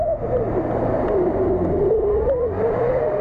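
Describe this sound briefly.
Mitsubishi L200 pickup's engine revving under load as it churns through deep mud ruts, its note rising and falling again and again.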